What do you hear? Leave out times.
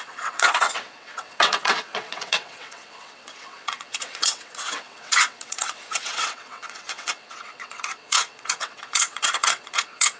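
Scissors cutting the thin aluminium wall of a soda can.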